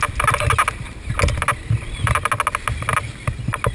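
Bursts of sharp clicks and rustling from the paraglider's riser and brake-toggle hardware being handled, over a low, uneven wind rumble. The clicks come in four or five quick clusters.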